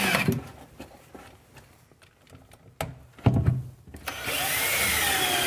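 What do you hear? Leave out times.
Cordless drill driving anchor screws through the back of a plywood cabinet into the wall studs: two long runs of the motor.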